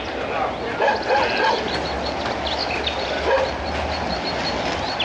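A small dog barking and yipping in short calls: a quick run of them about a second in and one louder bark midway.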